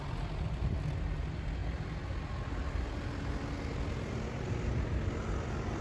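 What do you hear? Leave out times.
Tractor engines running steadily as tractors drive along the road, a continuous low engine rumble.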